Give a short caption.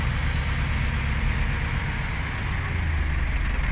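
Tractor engine running steadily with a low drone that swells and eases a little with the load, as the tractor works maize silage with a front-mounted pusher blade.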